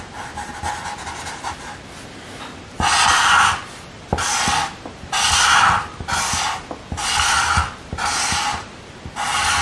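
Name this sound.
marker on paper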